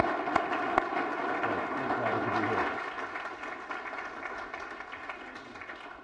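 Audience applauding, a dense patter of many hands clapping that fades away gradually over the last few seconds.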